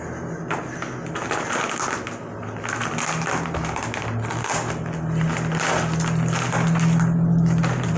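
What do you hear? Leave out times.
Plastic mailer envelope being slit open with a small knife and handled, crinkling and rustling.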